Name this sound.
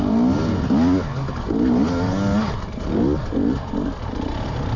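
motorcycle engine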